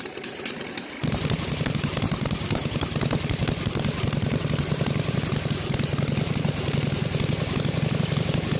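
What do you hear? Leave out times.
A junior-dragster starter spins the 1911 Indian 1000cc V-twin board-track racer engine with the compression release lifting the exhaust valves.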